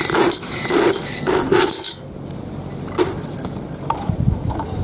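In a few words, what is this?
pouring water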